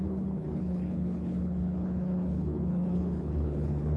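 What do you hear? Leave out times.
Rolls-Royce Merlin V12 piston engines of a four-engined Canadair C-4 Argonaut airliner running with propellers turning, a steady loud drone.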